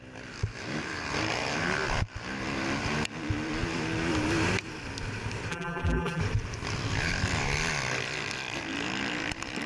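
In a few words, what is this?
dirt bike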